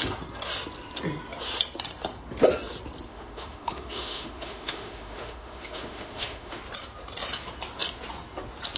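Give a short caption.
Close-miked eating sounds: chopsticks clicking and scraping against a ceramic bowl as rice is scooped up, with chewing and mouth sounds between them. They come as many irregular sharp clicks.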